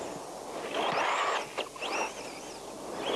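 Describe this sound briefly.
Outdoor ambience: birds chirping in short high calls over a steady rushing background.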